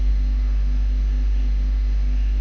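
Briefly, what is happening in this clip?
Steady low electrical mains hum.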